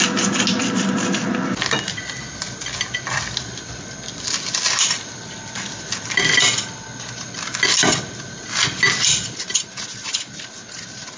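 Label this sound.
cooking utensils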